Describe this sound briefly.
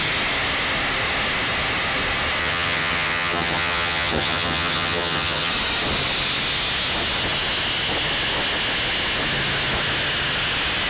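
Harsh noise wall: a loud, dense, unchanging wall of static noise filling the whole range, its texture shifting only slightly.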